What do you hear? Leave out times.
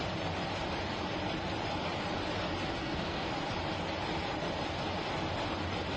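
Train running at speed across a steel truss bridge, heard from on board: a steady, loud rolling rumble of wheels on rail.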